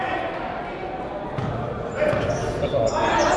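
A basketball being dribbled on a hardwood gym floor, with shouts and crowd voices echoing around the gymnasium. The noise swells over the last two seconds.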